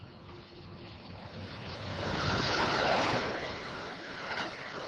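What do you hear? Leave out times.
Amtrak Keystone Service train passing at speed behind a Siemens ACS-64 electric locomotive.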